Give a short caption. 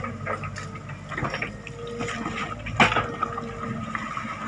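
Hydraulic excavator's diesel engine running steadily as the bucket digs and dumps wet mud.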